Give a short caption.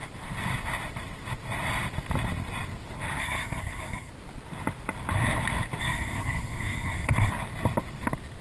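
Kayak paddling and handling noise: about a dozen sharp knocks of the paddle shaft and gear against the kayak hull at irregular intervals, over quieter swishes of water.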